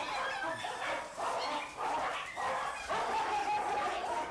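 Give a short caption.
Many dogs barking and yipping over one another without a break, very noisy.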